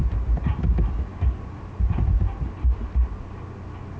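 Computer keyboard being typed on, an irregular run of dull, low thumps as the keys are struck.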